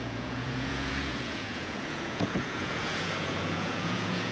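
Steady outdoor background noise with a low hum, and two light knocks about two and a half seconds in.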